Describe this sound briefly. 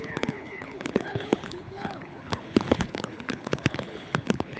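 Several young rugby players' voices shouting and calling out over one another on the pitch, with frequent sharp clicks and taps scattered throughout.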